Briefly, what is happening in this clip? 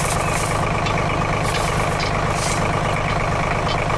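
Heavy diesel engine idling steadily, with several short bursts of hissing.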